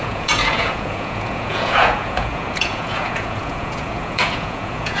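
A metal spoon stirring a wok of simmering chicken curry: a soft wet stirring sound about two seconds in, with sharp clinks of the spoon against the pan about half a second in and again near the end.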